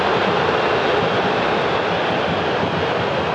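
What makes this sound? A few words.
crowd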